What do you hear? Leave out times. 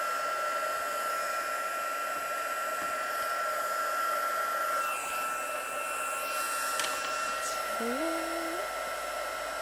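Craft heat gun blowing hot air steadily to dry a wet watercolour wash on cardstock, a constant rush of air with a thin steady whine.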